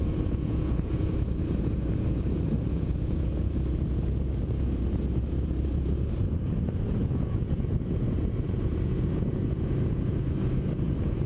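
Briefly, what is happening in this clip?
Motorcycle engine running at road speed with wind rushing over a windshield-mounted camera: a loud, steady low rumble.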